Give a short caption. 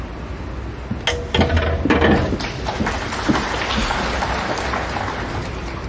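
Snooker shot.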